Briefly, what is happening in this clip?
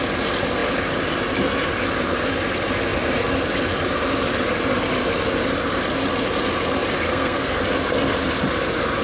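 Steady noise of water boiling under an enamel steamer pot on the stove.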